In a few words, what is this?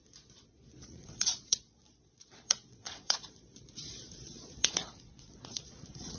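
twigs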